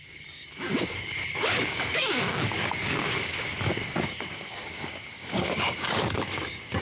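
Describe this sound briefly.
Crickets chirping in a steady, even pulse.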